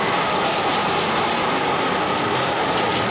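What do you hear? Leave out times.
Wok cooking over high-pressure gas burners at a street stall: a steady, loud roar of jet flames mixed with food sizzling in the wok.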